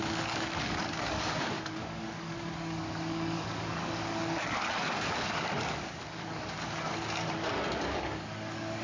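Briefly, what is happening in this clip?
Hydraulic excavator's diesel engine running steadily under load, with several spells of timber cracking and roofing crunching as the machine tears down a barn roof.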